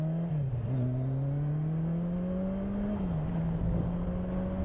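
Yamaha XJR1200's air-cooled inline-four engine pulling hard under acceleration. Its pitch climbs and drops sharply at two upshifts, about half a second in and about three seconds in, then holds roughly level.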